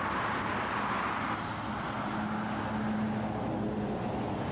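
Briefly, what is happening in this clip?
Twin-engine jet airliner climbing away after take-off, its turbofan engines giving a steady, loud rush of jet noise.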